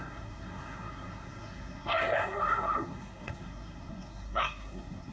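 A dog whining and yelping: a wavering whine about two seconds in, then a short yelp near the end.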